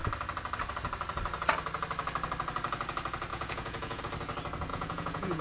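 A small engine running steadily at an even speed, with a couple of sharp knocks about half a second and one and a half seconds in.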